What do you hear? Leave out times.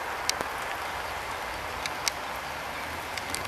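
Steady hum of a clustered honeybee swarm, even and without a clear pitch, with a few faint clicks.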